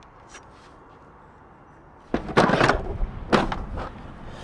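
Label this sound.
tool handling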